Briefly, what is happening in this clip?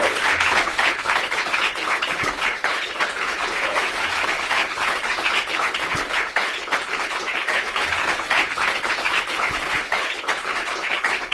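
Audience applauding, many hands clapping together at a steady level.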